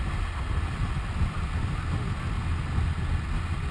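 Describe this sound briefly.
BMW K1300S inline four-cylinder engine running at a steady cruise, mixed with wind noise on the microphone of the moving motorcycle.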